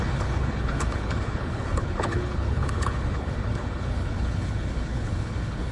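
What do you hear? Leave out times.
Scattered, irregular metallic clicks and clinks of hand tools and bolt hardware while a light is bolted under a Jeep's rock slider, over a steady low background hum.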